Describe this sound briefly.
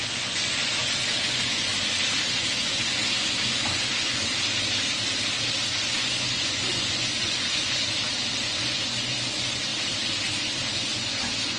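Battered zucchini flowers frying in olive oil in a pan, a steady sizzle.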